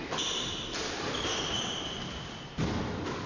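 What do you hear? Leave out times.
Squash rally: the ball struck by rackets and hitting the court walls in quick, irregular succession, with shoes squeaking on the hardwood court floor.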